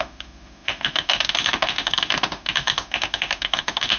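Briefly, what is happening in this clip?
Mechanical keyboard typing: an AL.BOK with stock SP-Star Nana 65 g linear switches on an aluminium plate, under GMK keycaps, the keys clacking in quick runs broken by several short pauses.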